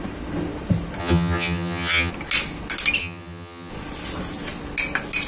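Metal spoon scraping and clinking against a ceramic bowl as shredded mozzarella is pushed out of it: scattered sharp clicks, then a quick run of taps near the end.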